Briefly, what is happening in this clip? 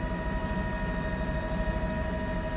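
Steady drone of a news helicopter: a low rumble with a few steady whining tones over it, unchanging throughout.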